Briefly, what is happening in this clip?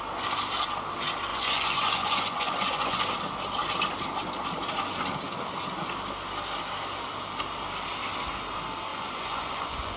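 Waterjet cutter's high-pressure jet cutting through a slab: a loud, steady hiss.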